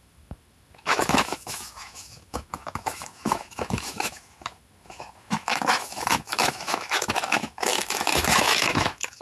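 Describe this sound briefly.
Paperboard box and foil stick pouches being handled.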